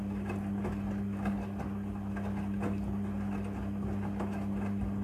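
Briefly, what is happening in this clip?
Midea front-loading washing machine tumbling a wash load: a steady motor hum with the sloshing and rustling of wet clothes turning in the drum.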